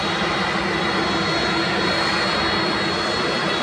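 An Airbus A330-300's two GE CF6-80 turbofan engines running at low taxi power as the airliner turns onto the runway: a steady jet rush with a constant high whistle and a lower hum.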